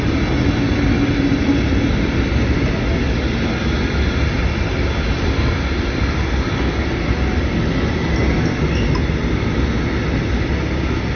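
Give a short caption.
Wagons of a long intermodal freight train, loaded with containers and semi-trailers, rolling past close by: a steady rumble of wheels on rail with no break.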